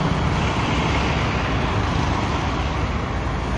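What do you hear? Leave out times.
Traffic passing on a rain-wet road.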